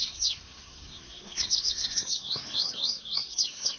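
Songbirds singing. First comes a series of quick falling whistles, then about a second and a half in a rapid run of high chirps, followed by four rising notes.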